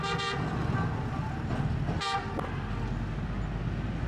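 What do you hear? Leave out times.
Passenger train's locomotive horn sounding a few short toots.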